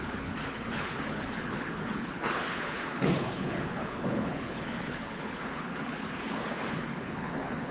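Ice hockey rink during play: steady, echoing arena noise with scraping from skates on the ice. A dull thud comes a little over two and a half seconds in, the loudest sound here.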